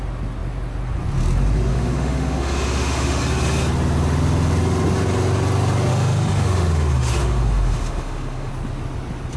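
Subaru Impreza WRX STi's turbocharged flat-four engine, heard at the exhaust tailpipe. It idles, is revved about a second in with the engine speed climbing steadily for several seconds, then drops back to idle near the end.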